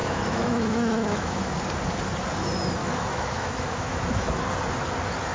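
Honey bees from a freshly installed package buzzing steadily around an open top bar hive, with one bee buzzing louder for a moment about half a second in.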